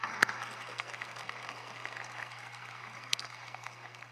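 Audience applauding, fading out over about four seconds.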